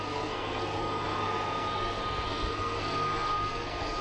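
Boeing CH-47F Chinook helicopter running with its rotors turning: its twin Honeywell T55-GA-714A turboshaft engines give a steady high whine over a dense, even rush of noise.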